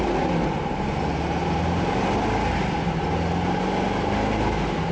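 A 1982 Pontiac Trans Am's 305 V8 engine running at about idle, heard from inside the cabin. Its level and pitch swell slightly near the start and again about two and a half seconds in.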